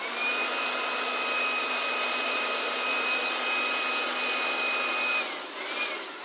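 KIMO battery-powered blower's motor spinning up with a rising whine and rushing air, running steadily at full speed for about five seconds, then winding down. Two short squeezes of its variable-speed trigger follow near the end, each a brief rise and fall in pitch.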